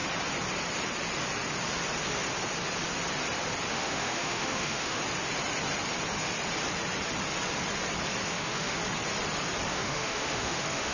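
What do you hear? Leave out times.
Fireworks barrage (vedikettu) so dense that the explosions merge into a steady, unbroken noise, with no separate bangs standing out.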